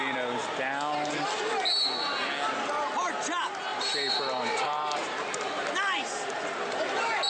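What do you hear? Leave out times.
Crowd of many voices shouting and calling out at once in a large arena.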